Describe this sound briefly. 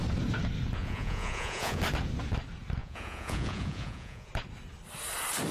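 Artillery fire from a self-propelled howitzer and shells exploding: about half a dozen sharp blasts, each trailing into a long low rumble.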